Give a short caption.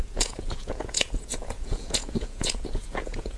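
Close-miked eating of a soft matcha crepe cake filled with cream and red bean: bites, chewing and lip smacks as many irregular small clicks.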